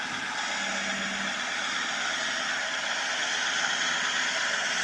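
Steady hiss with a faint low hum from the modified VW Touareg's V10 diesel crawling slowly over rocks; the hum comes up briefly about a second in and again near the end.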